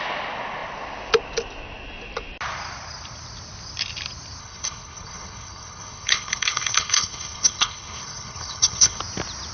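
A steady chirring of insects, with a quick cluster of sharp clicks and clacks a little past the middle as a Ruger 10/22 rifle is handled.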